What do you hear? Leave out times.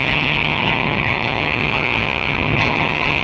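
Ice hockey skate blades scraping and carving the ice during play, heard as a steady rushing noise with a few faint clicks.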